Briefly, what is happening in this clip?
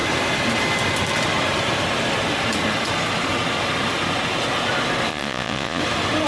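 A steady rushing noise runs throughout, with a few faint, light clicks over it.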